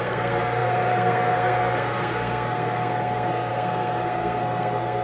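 Presto Dehydro electric food dehydrator running: its fan blowing steadily, with a constant mid-pitched whine and a low hum.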